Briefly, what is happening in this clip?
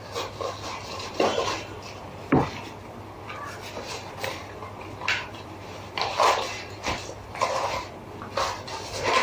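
Number cards being pulled out of and slotted into a paper counting chart by hand: scattered rustles, scrapes and light taps at irregular intervals.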